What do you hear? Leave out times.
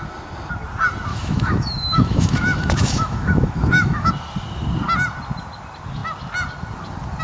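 Geese honking over and over from the nearby pond.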